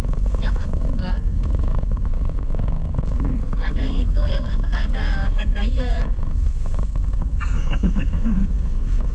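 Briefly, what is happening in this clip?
Steady low rumble of a car driving, heard from inside the cabin.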